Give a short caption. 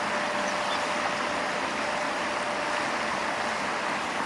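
Shallow river water running steadily over stones, an even rushing noise.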